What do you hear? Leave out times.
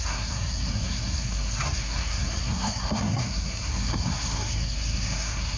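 Steady, high-pitched insect chorus.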